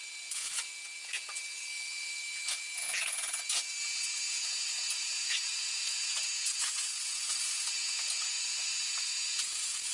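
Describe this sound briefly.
Steel parts clicking and knocking against a bench vise and each other as they are handled, over a steady high hiss.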